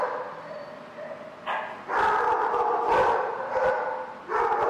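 Dogs barking and yipping, getting loud about two seconds in, dipping briefly, then barking again near the end.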